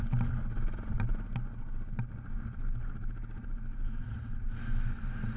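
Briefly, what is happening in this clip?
KTM enduro dirt bike's engine running steadily under way over rough ground, with frequent short clicks and knocks throughout.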